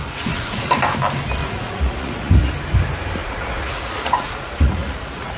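A hand mixing and rubbing a crumbly flour, semolina and oil mixture in a stainless steel bowl, before water is added, giving irregular soft thumps and a few light clicks against the bowl.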